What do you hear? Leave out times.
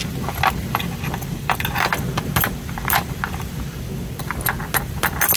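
Light, irregular metallic clicks and taps as the brass plug and follower of a gutted American 5560 padlock are handled and jiggled, trying to work the pins out of their chambers.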